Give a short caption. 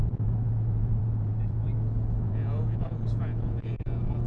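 Ford Fiesta ST Mk7's turbocharged 1.6 EcoBoost four-cylinder with a side-exit exhaust, heard from inside the cabin while driving.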